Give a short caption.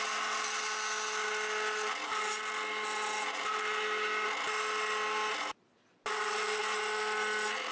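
Bench drill press running, its bit boring holes into a wooden dowel, with a steady motor hum under the cutting noise.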